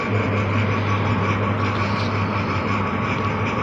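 A steady low machine hum with a faint even noise over it, unchanging throughout.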